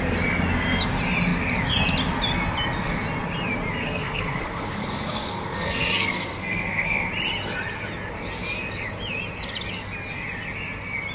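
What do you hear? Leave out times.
Dawn chorus of many songbirds singing at once, a dense overlap of chirps, whistles and trills.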